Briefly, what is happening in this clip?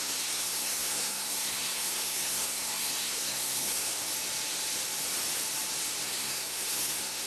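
Nakanishi HTS-1500 air turbine spindle running at 150,000 rpm: a steady loud air hiss with a faint steady whine under it, as a tiny carbide ball end mill cuts hardened steel.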